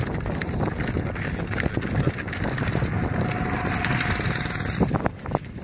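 Wind buffeting the microphone, with the plastic wheels of a child's ride-on toy crunching and rattling over sandy dirt and gravel.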